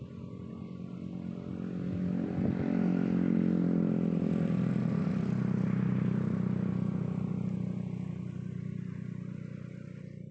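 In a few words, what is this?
engine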